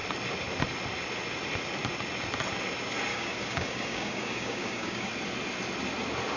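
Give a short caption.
Model steam locomotive's sound system playing a steady steam hiss as the train runs, with scattered light clicks.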